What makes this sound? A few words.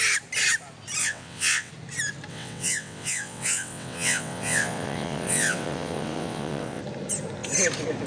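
monkey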